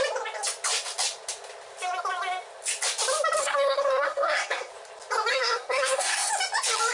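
Packing tape being pulled off the roll in repeated screeching, rasping pulls, with crackling of plastic stretch wrap as it is taped down.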